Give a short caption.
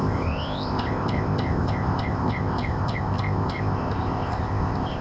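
Outdoor wetland ambience.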